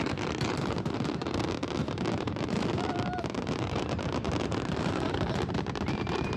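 Fireworks display going off in a dense barrage: rapid crackles and bangs over a steady low rumble, with a crowd's voices mixed in.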